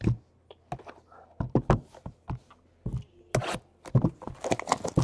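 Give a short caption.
Foil wrapper of a Panini Elite Draft Picks football card pack being torn open and crinkled in the hands, in short crackly bouts, after a few light taps of cards.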